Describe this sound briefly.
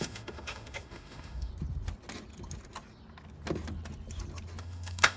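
Plastic vehicle lamp housing being worked into place in a truck's front end: scattered light plastic clicks and rattles.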